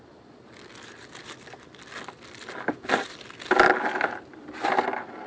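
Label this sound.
plastic bag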